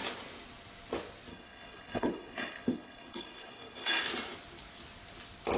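Spatula scraping and knocking against a stainless steel mixing bowl while cookie dough is folded: a handful of irregular taps and scrapes, the loudest about four seconds in.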